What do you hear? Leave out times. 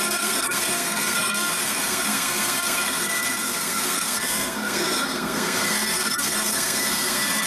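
Bandsaw running steadily with its blade cutting through a wooden blank, sawing it into a round.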